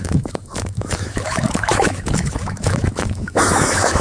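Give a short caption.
Wet seine net being hauled into a small boat: water trickling and splashing off the mesh.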